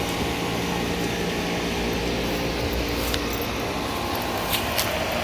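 Steady low mechanical hum, like a motor or engine running, with a few faint ticks.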